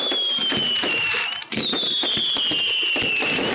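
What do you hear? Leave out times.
Fireworks display: a dense run of bangs and crackling.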